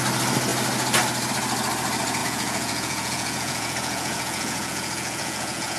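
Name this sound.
truck engine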